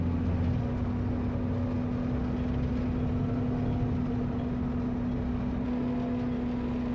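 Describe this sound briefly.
Alexander ALX400 double-decker bus's engine running steadily under way, a loud engine roar heard from the back seats of the lower deck.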